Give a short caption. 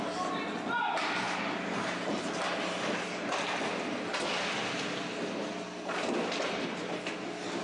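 Live ice hockey rink sound: sharp knocks of sticks, puck and bodies against the boards, mixed with shouts from players and spectators over a steady background hum.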